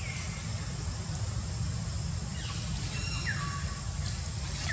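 A few short, high animal calls that slide down in pitch, one near the start and several more from about two and a half seconds in, over a steady low rumble.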